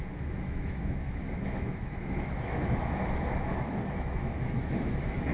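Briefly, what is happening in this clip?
Electric commuter train running at speed, heard from inside the passenger car: a steady low rumble of the wheels on the rails.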